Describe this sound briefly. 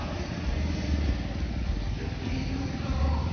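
Road traffic: cars and motorcycles driving past close by, a steady low rumble of engines and tyres that swells as each vehicle goes by.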